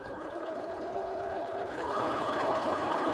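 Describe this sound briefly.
Janome Sewist 740DC computerised sewing machine stitching, its speed being turned up from slow to fast on the speed slider.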